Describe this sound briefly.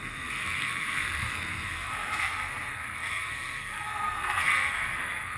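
Ice hockey skates carving and scraping on the ice, echoing in a large domed rink.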